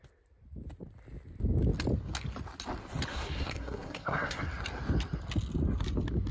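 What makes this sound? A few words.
footsteps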